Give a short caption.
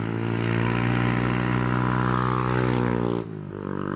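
Airbus A320 jet engines on final approach: a low rumble that grows louder as the airliner nears, with a whine that sweeps in pitch.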